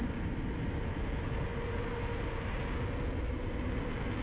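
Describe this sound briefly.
Steady rush of wind and rolling noise from a mountain bike moving fast.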